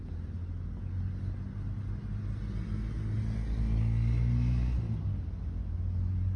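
A motor vehicle engine running close by with a low rumble, growing louder to a peak about three and a half seconds in and then easing off as it passes.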